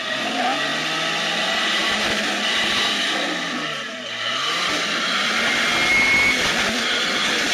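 Lifted Jeep Cherokee's engine revving hard under load as it crawls up a rock ledge. Its pitch dips briefly about three and a half seconds in, then climbs again and runs louder and rougher.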